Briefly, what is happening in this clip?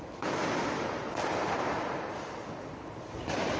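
Badminton rackets striking the shuttlecock in a rally.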